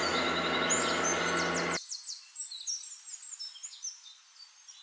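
Small birds chirping in the background, many quick high-pitched chirps and twitters over a steady low ambient hum. The hum cuts off abruptly about two seconds in, leaving only the fainter chirps.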